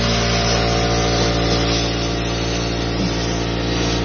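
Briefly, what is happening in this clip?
Plasma cutter cutting through steel plate.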